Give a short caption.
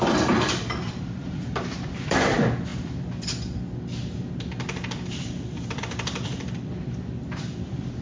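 Kitchen clatter while making coffee: a mug, spoon and containers knocked and set down on a countertop in a few separate clinks and knocks.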